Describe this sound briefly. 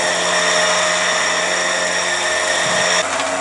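Torxx electric winch running and spooling its cable in.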